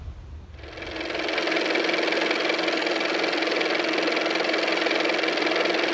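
Engine of an old-fashioned car running steadily, fading in about half a second in and then holding an even level.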